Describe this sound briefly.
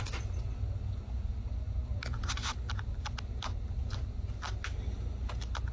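Light, irregular clicks and ticks in small clusters over a steady low hum.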